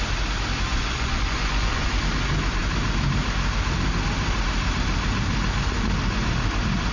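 Heavy rain pouring steadily, with a low rumble underneath that swells between about two and seven seconds in.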